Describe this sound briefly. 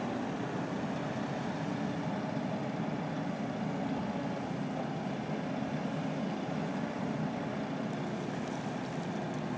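Caterpillar 320C tracked excavator's diesel engine running steadily under working load as it digs and swings, with soil and rocks now and then dropping from the bucket into the truck's steel dump bed.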